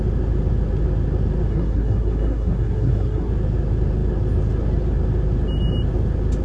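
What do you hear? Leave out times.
Running sound of an Isuzu Erga city bus (PDG-LV234N2) with its six-cylinder turbo-diesel, heard from on board as a steady low rumble of engine and road noise.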